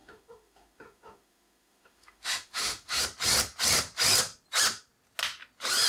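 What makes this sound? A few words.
power drill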